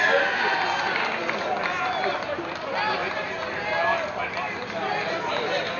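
Rugby players and onlookers shouting and calling over one another around a ruck, several voices at once, with a falling call right at the start.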